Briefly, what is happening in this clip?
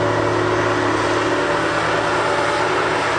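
Heavy diesel earthmoving machinery working broken rock: a steady engine hum under a continuous rough grinding and scraping of rock.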